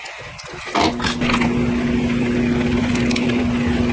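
A single sharp click about a second in, then a faint steady low hum with a few small ticks from hands working at the bench.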